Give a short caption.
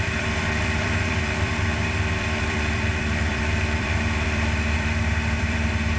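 Piston engine and propeller of a light aircraft droning steadily in level cruise flight, with an even, unchanging pitch.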